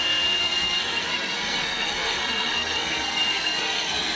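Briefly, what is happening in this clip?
Hand-held hair dryer blowing steadily: a continuous rush of air with a thin high whine.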